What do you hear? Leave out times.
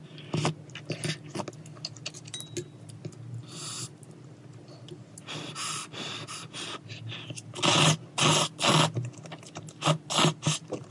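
Close-up eating of spicy ramen with beef: chewing throughout.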